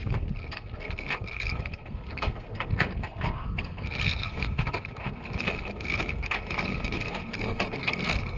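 Metal miniature-pony cart rattling as it is pulled over rough, bumpy ground, a steady stream of irregular clicks and knocks from the frame and wheels.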